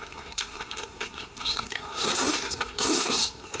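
Close-miked chewing of spicy sauced enoki mushrooms, with many small wet clicks and smacks. Two louder, longer bursts of mouth noise come a little past halfway.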